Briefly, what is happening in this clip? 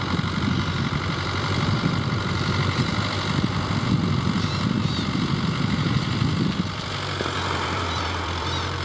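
Farm tractor's diesel engine running steadily under load while it pulls a disc harrow.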